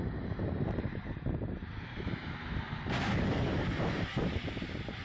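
A 4x4's engine running hard with rough knocking as the off-roader rams into a wrecked car, and a loud crunching burst of metal about two and a half seconds in.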